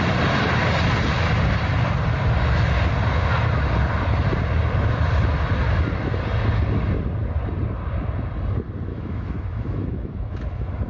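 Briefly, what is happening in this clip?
Boeing 737-800's CFM56-7B turbofan engines spooling up to takeoff thrust.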